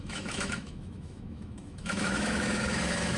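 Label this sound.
sewing machine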